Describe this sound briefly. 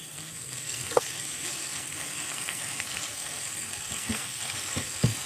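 Sweet filling sizzling in a non-stick frying pan as it is stirred and pressed with a wooden spatula, with scattered knocks of the spatula on the pan.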